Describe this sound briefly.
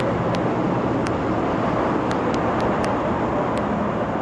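Busy street ambience: steady traffic noise mixed with crowd chatter.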